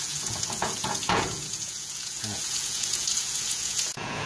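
Steady frying sizzle from a hot pan as pancake batter is poured in, with one sharp knock about a second in. The sizzle cuts off suddenly near the end, leaving quieter room sound.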